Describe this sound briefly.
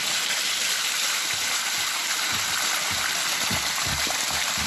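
Water pouring steadily out of a fish-transport box into the pond as live carp are tipped and washed out.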